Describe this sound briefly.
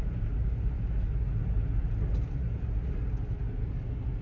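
Steady low road and engine rumble heard from inside a moving car's cabin.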